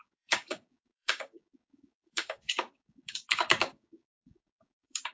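Keystrokes on a computer keyboard as code is typed, about a dozen short clicks in small bursts with pauses between them.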